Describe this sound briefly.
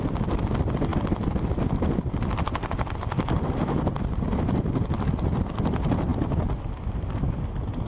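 Wind buffeting the skydiver's camera microphone during parachute canopy flight.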